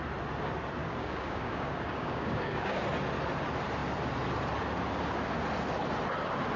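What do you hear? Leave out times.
Heavy diesel earthmoving machinery running: a steady low engine rumble with a few scattered knocks and clanks.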